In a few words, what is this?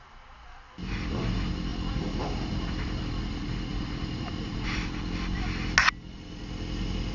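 motorcycle engine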